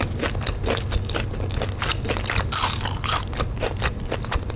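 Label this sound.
eating churro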